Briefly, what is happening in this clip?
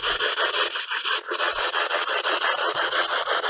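SB11 spirit box sweeping through radio stations: a steady hiss of radio static chopped into rapid, even pulses, with faint snatches of tone breaking through now and then.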